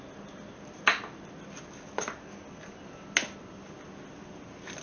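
Three sharp knocks, about a second apart, and a fainter one near the end, as pieces of raw beef short rib are turned over by hand and knock against the mixing bowl.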